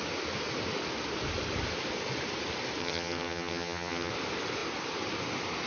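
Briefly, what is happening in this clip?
Muddy floodwater rushing and churning over a ledge in a small stream swollen by a flash flood after heavy rain, a steady, unbroken rush.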